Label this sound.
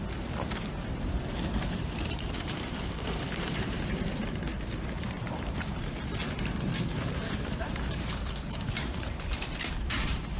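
rolling suitcase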